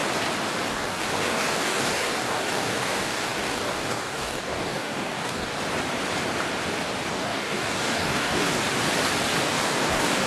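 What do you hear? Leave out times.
Sea surf washing onto a sandy beach.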